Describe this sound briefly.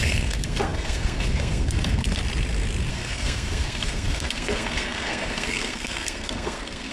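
Mountain bike riding along a dirt trail: low wind rumble on the microphone and tyre noise, with scattered clicks and rattles from the bike.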